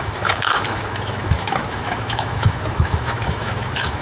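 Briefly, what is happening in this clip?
A Newfoundland dog working a plastic treat puzzle: sharp clicks and clatter of hard plastic lids and pieces knocking together, with the crunch of treats being chewed.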